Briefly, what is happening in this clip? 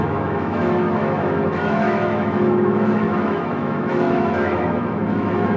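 The swinging bells of Notre-Dame de Paris cathedral rung together in full plenum, heard from inside the belfry: a dense, unbroken clangour of many overlapping bell strokes with long ringing tones and a deep hum beneath.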